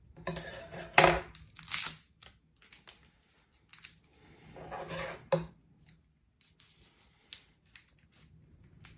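Scissors cutting at the tape wrapped around the knot of a snake bag, with irregular crinkling and rustling of the tape and bag as it is handled. The crackling comes in uneven spurts with quiet gaps between.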